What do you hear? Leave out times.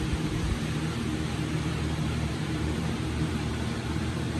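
Steady room tone: a low, even hum with a constant hiss over it, like a running fan or appliance.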